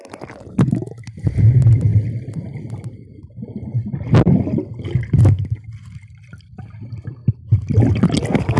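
Pool water sloshing and gurgling against a homemade waterproof camera housing held underwater. It is heard muffled and low, coming in several surges as a swimmer stirs the water.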